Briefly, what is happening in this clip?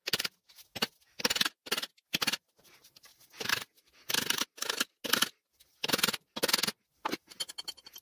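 A small hand-held blade tool scraping the edges of the round cut-outs in a machined metal turner's cube, in short irregular strokes with brief pauses between them.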